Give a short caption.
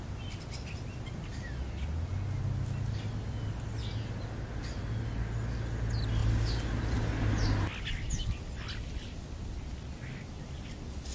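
Crows and European starlings calling: many short chirps and whistles with some harsher calls scattered throughout.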